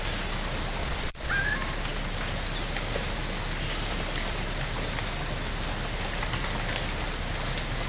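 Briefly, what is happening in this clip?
Steady, high-pitched chorus of insects trilling without a break, with a few faint short chirps now and then.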